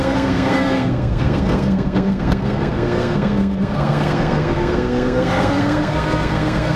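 Rally car engine heard from inside the cockpit on a gravel stage. The revs drop about a second in as the car shifts down from third to second, then climb steadily in second gear through the last few seconds, over the rush of tyres on gravel.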